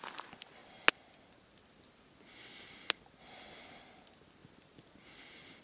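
Small wood campfire crackling, with a sharp pop about half a second in and another about two and a half seconds in, and soft hissing in between.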